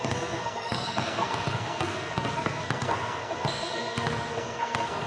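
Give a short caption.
Basketballs bouncing on a hardwood gym floor, with a steady murmur of crowd chatter in the gym and a few short high squeaks.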